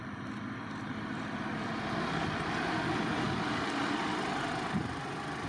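Mercedes-Benz Unimog U5023 fire tanker's four-cylinder diesel engine and tyres on sand as it drives past close by, growing louder to a peak about halfway through and then fading as it moves away.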